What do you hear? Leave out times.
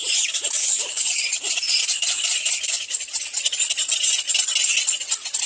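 Many birds chattering and squeaking in a nesting colony: a dense, high-pitched din of rapid clicks that swells and fades.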